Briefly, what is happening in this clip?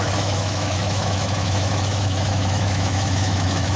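Drag racing cars' engines idling and running steadily, a loud continuous engine rumble.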